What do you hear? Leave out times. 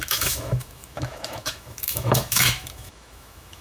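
Hands fiddling with the top of a glass bottle: scattered clicks, taps and knocks.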